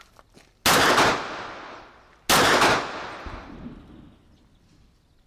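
A shot timer gives one short beep, then two pistol shots follow about a second and a half apart, each trailing off in a long echo.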